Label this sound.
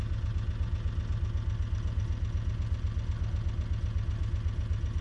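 cow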